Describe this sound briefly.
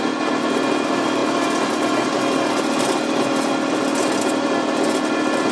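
Electric tractor's motor and drivetrain whining at a steady pitch while it drives along, with intermittent crackling of gravel under the tyres.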